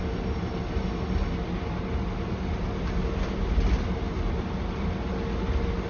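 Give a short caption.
Scania K340EB4 Irizar PB coach heard from inside the cabin at speed: the rear-mounted diesel engine drones steadily under road and tyre rumble.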